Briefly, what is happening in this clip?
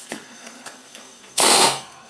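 Pneumatic air hammer rattling in bursts against a fuel pump lock ring, driving the ring around to lock it onto the tank.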